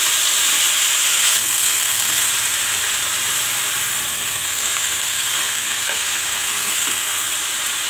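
Green gram and amaranth greens sizzling in hot oil in a kadai, with a steady hiss, while a wooden spatula stirs and scrapes them around the pan.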